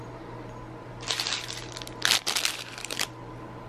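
Rustling and light knocks of a sparkling water can and a wrapped protein bar being handled and set into a leather handbag, in two bouts, about a second in and again from two to three seconds in, over a steady low hum.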